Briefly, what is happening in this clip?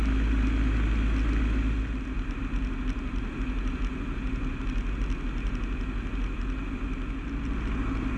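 Cockpit noise of a single-engine light aircraft's piston engine and propeller in flight on approach to the runway, a steady drone.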